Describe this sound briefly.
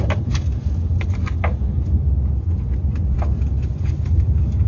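Pet rabbit chewing dry hay.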